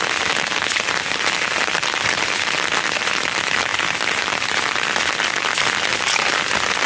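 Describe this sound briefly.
Steady, dense rain-like patter: an even hiss made of many small ticks that keeps the same level throughout.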